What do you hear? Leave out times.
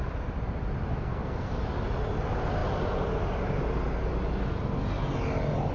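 Yamaha Mio i 125 scooter's single-cylinder engine running steadily as the scooter pulls off and rides in traffic, with other vehicles passing.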